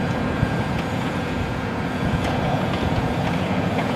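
Steady machinery noise in a large aircraft hangar, with a faint steady tone and a few light clicks.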